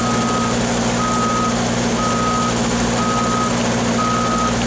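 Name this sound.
reversing alarm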